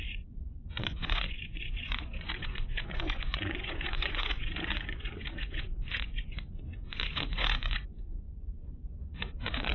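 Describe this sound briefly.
Car driving over a rough unpaved road, heard from inside the cabin.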